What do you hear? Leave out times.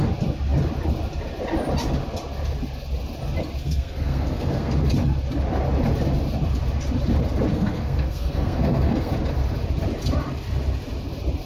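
JR 115-series electric multiple unit running along the line: a continuous rumble of wheels on rail over a steady low hum, with scattered sharp clicks from the track.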